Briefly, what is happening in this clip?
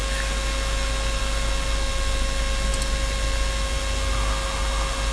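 Steady electrical mains hum with a few faint clicks.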